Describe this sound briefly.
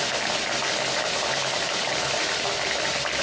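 Mathri, discs of fenugreek and flour dough, deep-frying in hot oil over a medium flame: a steady sizzle and bubbling with many fine crackles.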